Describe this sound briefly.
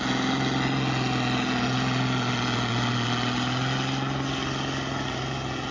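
Diesel semi truck engine run hard while pulling a weight-transfer sled, building in loudness.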